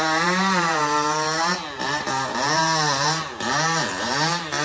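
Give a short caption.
Two-stroke chainsaw cutting trembesi wood, its engine pitch sagging under load and recovering.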